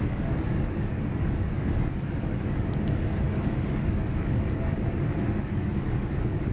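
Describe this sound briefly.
Inside the cabin of a Boeing 787-9 beside its Rolls-Royce Trent 1000 engine on approach: a steady low roar of engine and airflow, with a faint whine that slowly drifts in pitch.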